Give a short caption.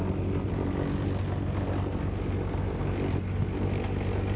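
Small propeller plane's engine and propeller droning steadily, heard from inside the cabin during takeoff.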